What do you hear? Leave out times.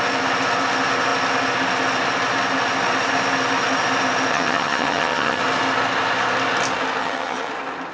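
Metal lathe running under a cut, its motor and gears whining steadily while the carriage feeds the cutter along.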